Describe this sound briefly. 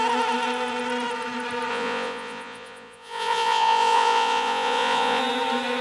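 Buzzing of flying insects' wings, a steady pitched drone.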